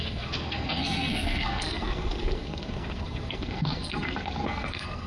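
Boil water draining and dripping back into the pot from a perforated metal strainer basket as it is lifted out, with light metal clinks and a single knock about three and a half seconds in.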